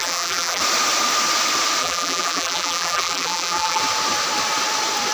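Small forest stream running over rocks: a steady rush of water, with a faint thin steady tone behind it.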